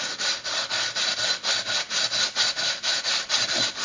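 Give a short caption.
Wet medium-grit sandpaper rubbed back and forth over the cut rim of a glass bottle, smoothing the sharp edge.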